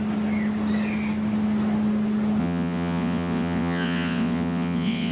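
Rock-N-Roll carnival ride running: a steady machine hum under a dense mechanical rumble, with brief high squeals now and then.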